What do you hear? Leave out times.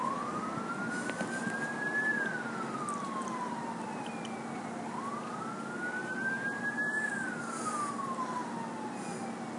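QFRS fire truck siren on a slow wail.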